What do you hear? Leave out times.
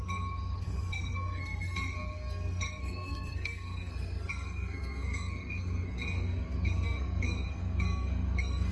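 Caltrain F40PH diesel-electric locomotive running as it hauls a train of bilevel passenger cars past.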